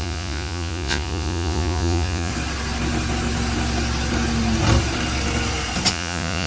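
JCB 3DX backhoe loader's diesel engine running steadily, with a short knock about four and a half seconds in.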